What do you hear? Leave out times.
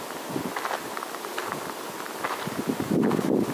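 Footsteps on a gravel path.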